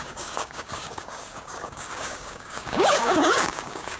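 Zipper on a soft multimeter carrying case being pulled open in one short run about three seconds in, after a few faint handling rustles of the case.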